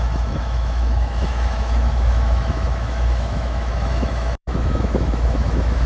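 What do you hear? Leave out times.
Large tractor's diesel engine running steadily with a deep rumble and a steady whine while towing a Stara seed planter.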